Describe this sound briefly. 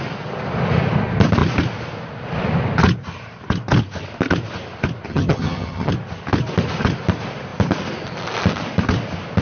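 Fireworks finale barrage heard at the firing site.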